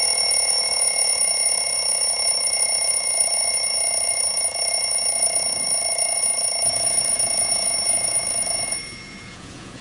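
An alarm sounding with a steady, high-pitched tone that stops abruptly about eight and a half seconds in.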